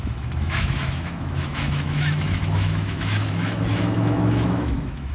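A low engine hum, like a passing vehicle, that builds about one and a half seconds in and fades near the end, over scattered thumps of people jumping on a trampoline.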